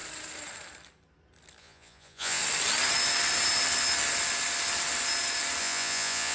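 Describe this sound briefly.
Cordless drill spinning a 3D-printed ABS ball bearing with nylon balls, not yet greased: a brief slow spin.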